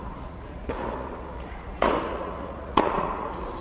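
Tennis ball impacts during a serve: a faint knock about a second in, then the sharp strike of racket on ball about two seconds in and another ball impact about a second later. Each rings briefly in the indoor court hall.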